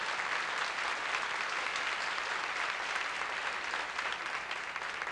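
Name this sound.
applause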